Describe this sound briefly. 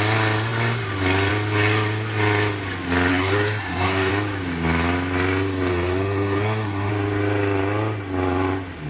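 Off-road 4x4's engine running steadily under load, its pitch wavering up and down.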